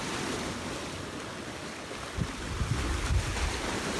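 Surf breaking and washing over rocks as a steady hiss. From a little past halfway, gusts of wind buffet the microphone with uneven low rumbles.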